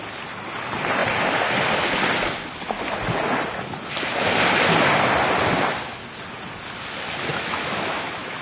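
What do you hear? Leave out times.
Small waves washing onto a sandy shore.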